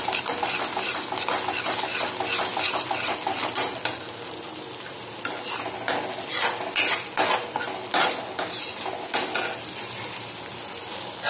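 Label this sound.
stirring pan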